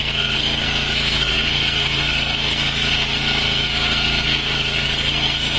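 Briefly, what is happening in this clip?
Chainsaw cutting down into a block of stone, running steadily at full speed with no let-up.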